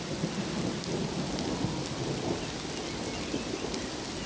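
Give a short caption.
Thunderstorm: heavy rain falling steadily.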